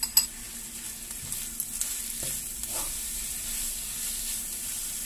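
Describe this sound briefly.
Grated jicama, chives and garlic sizzling in oil in a frying pan while a wooden spatula stirs and scrapes them.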